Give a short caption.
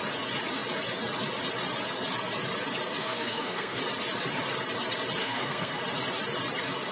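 Heavy rain in a storm falling steadily, a dense even hiss.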